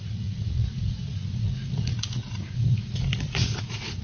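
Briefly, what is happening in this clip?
Two kittens play-fighting on a fabric sofa: scattered sharp clicks and light scuffs of paws and claws on the upholstery, about five of them, over a steady low rumble.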